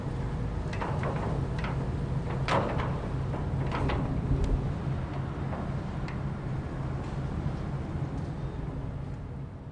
Heard this roller door rattling in the wind, while hunting sounds on my lunch break. Very windy in Fremantle today, so hard to get a recording not molested by it!
Recorded with Zoom h2n with windjammer, XY mode, with ATH-m40x headphones.
North Fremantle WA, Australia, 6 December 2017